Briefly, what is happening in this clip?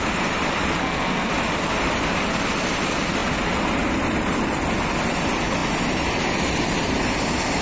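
Muddy floodwater rushing steadily down a flooded street in a storm, a continuous even rush.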